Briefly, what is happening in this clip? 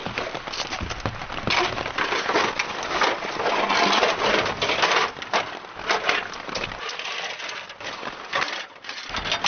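Thin sheet-metal panels of a flat-pack folding wood stove clanking and rattling as they are unfolded and slotted together, with many sharp knocks and clinks over rustling handling noise.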